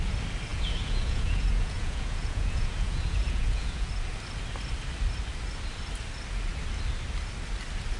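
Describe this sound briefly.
Steady outdoor ambience: a low rumbling noise with scattered faint high chirps.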